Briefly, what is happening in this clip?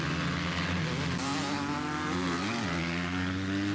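Several motocross bikes racing past on the dirt track, their engines revving up and down, overlapping, as they accelerate and shift.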